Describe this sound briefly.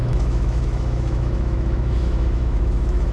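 Steady low hum of the boat's engine idling while drifting.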